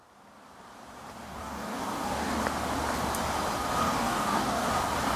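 A motor vehicle's engine and rumble drawing closer, growing louder over the first two seconds or so and then running steadily, with a faint thin whine joining in past halfway.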